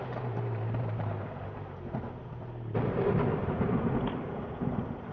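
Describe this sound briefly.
Rumbling noise on the camera microphone outdoors as a BMX bike rides down a dirt trail toward it and past.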